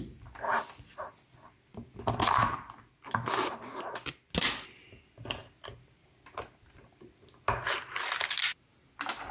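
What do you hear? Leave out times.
Small neodymium magnet balls clicking and rattling as blocks of them are snapped together and pressed into place by hand. The clacks come in irregular clusters with short pauses between them.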